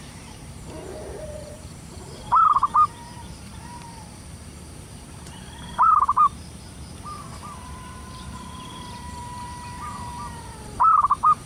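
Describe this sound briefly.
Zebra dove (perkutut) calling.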